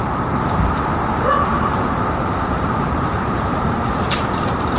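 Parked fire engine's engine idling with a steady hum, with a brief short tone about one and a half seconds in and a sharp click a little after four seconds.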